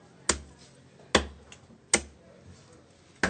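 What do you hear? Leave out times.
Heavy cleaver chopping through shark meat onto a wooden log chopping block: about seven sharp chops at uneven intervals.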